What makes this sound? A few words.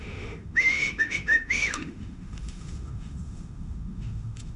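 whistling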